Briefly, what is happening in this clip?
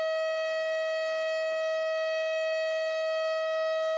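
Federal Signal STH-10B outdoor warning siren sounding its steady Alert signal: one loud, unbroken tone that holds the same pitch without rising or falling.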